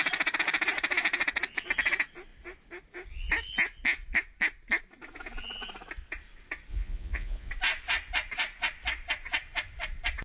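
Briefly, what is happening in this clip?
Duck calling in mallard style.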